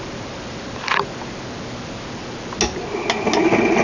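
A knock and a few sharp clicks from handling a Columbia Q Graphophone cylinder phonograph as the reproducer is set onto a two-minute black wax cylinder. Near the end, the faint surface hiss of the cylinder beginning to play comes up through the horn.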